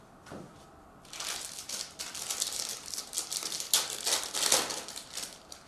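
Foil wrapper of a Topps baseball card jumbo pack crinkling and crumpling in the hands as the pack is opened, in a dense crackly run of a few seconds starting about one and a half seconds in. A single soft knock comes about half a second in.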